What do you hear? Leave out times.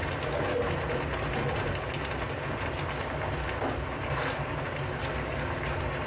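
Aluminium saucepan of soy-sauce and mirin broth simmering under a foil drop-lid on a gas burner: a steady low bubbling and burner rush, with a few sharp clicks of chopsticks and a spoon against the foil and pan.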